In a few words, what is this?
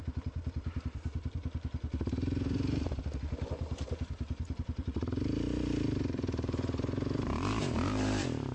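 ATV engine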